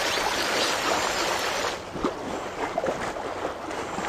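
Shallow creek running over a stony gravel riffle: a steady rush of water that eases a little about one and a half seconds in and swells again near the end.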